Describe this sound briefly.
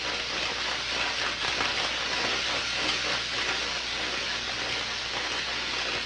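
Steady electrical hissing with a faint low hum, as of laboratory electrical apparatus running, unbroken throughout.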